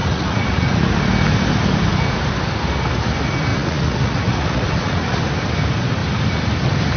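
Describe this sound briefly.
City street traffic.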